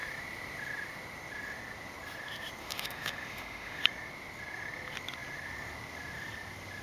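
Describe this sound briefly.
Crickets trilling steadily.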